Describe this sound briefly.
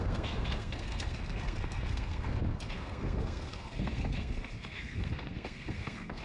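Mountain bike descending a rough dirt forest trail at speed: tyres rumbling over dirt and roots, with frequent clacks and rattles from the bike over bumps, and wind buffeting the microphone.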